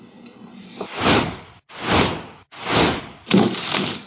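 Three whooshes, each swelling and fading, about a second apart. Then a few sharp knocks near the end as a plastic jar and a bag of ice cream bars are set down on a table.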